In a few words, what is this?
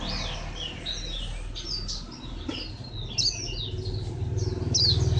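white-eye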